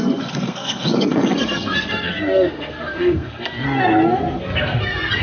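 Several birds calling and chattering at once, with a series of lower, honking calls about two and a half seconds in.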